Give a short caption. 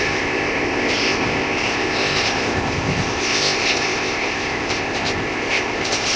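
A steady electrical hum.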